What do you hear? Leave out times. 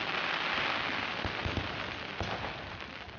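Aerial firework shells bursting overhead with sharp bangs that come in clusters.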